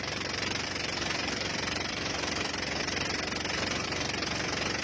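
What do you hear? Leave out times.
Motor of the boat towing a banana boat, running steadily at speed and heard from on board, with a constant rushing noise of wind and water over it.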